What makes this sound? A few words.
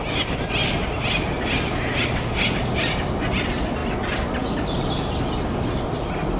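birds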